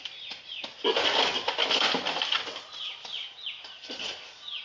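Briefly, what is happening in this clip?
Farm animal calls.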